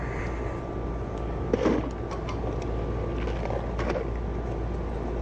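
A 4-ton R-410A outdoor AC condensing unit running steadily, with its compressor and condenser fan making a constant hum and rush. A few short knocks of brass hose fittings being handled come about one and a half and three and a half seconds in.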